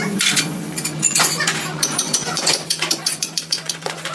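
Metal tools and gearbox parts clinking and knocking in irregular sharp clicks, with a quicker run of clicks past the middle, over a steady low hum.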